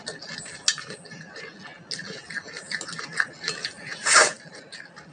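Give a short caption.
Close-up eating sounds: slurping in mouthfuls of water spinach in coconut sauce and chewing.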